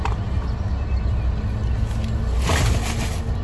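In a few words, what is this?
plastic bag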